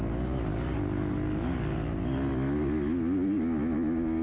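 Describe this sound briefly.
KTM 250 SX-F's single-cylinder four-stroke engine, heard from the rider's own bike, revving hard and repeatedly rising and falling in pitch as the throttle is opened and closed and gears are changed.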